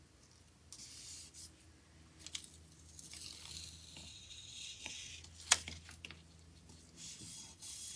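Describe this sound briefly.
Paper sticker being peeled from its backing and pressed and rubbed onto a paper planner page by hand: bursts of peeling, rubbing and paper rustling, with three sharp clicks.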